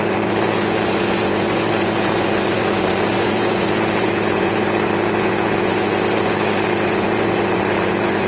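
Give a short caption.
Gyroplane's engine and propeller running steadily at constant power in flight, heard from a camera mounted on the aircraft, under an even rush of air noise.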